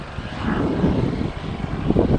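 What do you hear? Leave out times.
Paramotor engine and propeller droning in the distance overhead.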